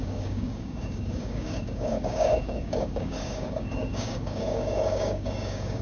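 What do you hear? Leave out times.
Felt-tip marker drawing short strokes on paper, a faint irregular scratching.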